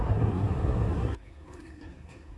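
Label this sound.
outdoor ambience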